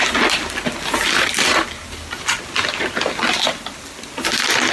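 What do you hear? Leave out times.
Plastic mailer bag rustling and crinkling in irregular bursts as small product boxes are pulled out of it and handled.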